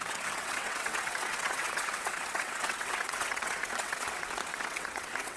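Audience applauding loudly, many hands clapping at once, with some sharp claps close by standing out.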